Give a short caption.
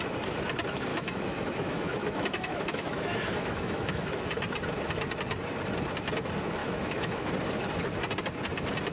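Racing lawnmower heard from onboard, its engine running steadily with rapid even pulsing, mixed with rumble from the rough dirt and gravel track.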